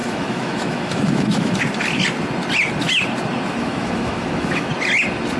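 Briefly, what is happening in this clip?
Female boat-tailed grackle singing.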